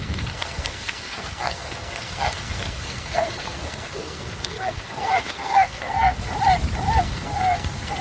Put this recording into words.
Seabirds from the Norwegian Sea come to clean themselves and mate onto the waters of Lake Ågvanet as the the winds pick up gusts through the grasses on a low cliff.